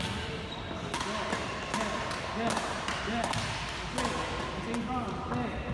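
Badminton rackets striking shuttlecocks in a rally drill: sharp hits about one every three-quarters of a second, echoing in a large indoor hall.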